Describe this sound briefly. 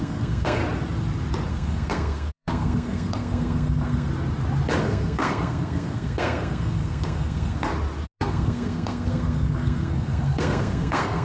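Hard fastballs popping sharply into catchers' leather mitts in a bullpen, a few pops in quick succession with the loudest two close together.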